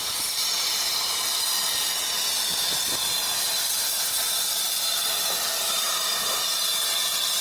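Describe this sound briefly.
Steady hiss of steam from the BR Standard Class 7 'Britannia' Pacific steam locomotive 70013 Oliver Cromwell as it drifts slowly into the platform, with no exhaust beats, growing gradually louder as it nears and comes almost to a stand.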